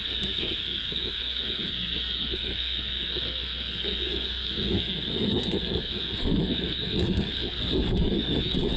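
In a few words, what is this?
insects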